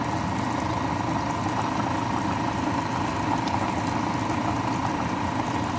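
Pot of kimchi jjigae simmering on the stove: a steady bubbling hiss, with a thin steady hum running under it.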